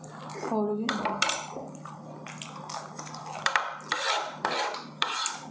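Utensils scraping and clinking on plates and a beef marrow bone during eating, with a run of sharp clinks from about three and a half to five seconds in. A short hummed "mm" comes about half a second in.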